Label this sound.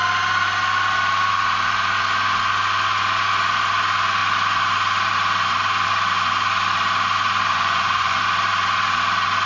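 milling machine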